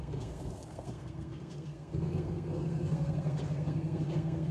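1971 Chevrolet Nova SS's 350 small-block V8 running as the car creeps forward at low speed. It gets louder about two seconds in and then holds a steady note.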